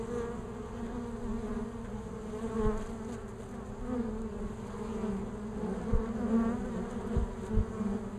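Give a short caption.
A swarm of honeybees buzzing at the hive entrance as they fly in and out, a steady hum that swells and wavers as bees pass close by, with a few short soft taps.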